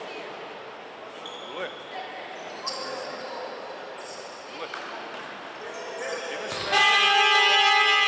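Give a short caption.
Basketball game in a sports hall.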